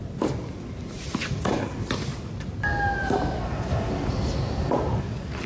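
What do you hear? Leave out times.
Tennis rally on a hard court: sharp pops of the ball off racket strings and bouncing on the court, about six in all.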